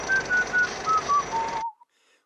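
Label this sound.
rooster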